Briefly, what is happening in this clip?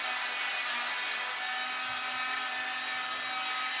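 Oscillating cast saw running with a steady, high-pitched whine as it cuts through a fiberglass cast.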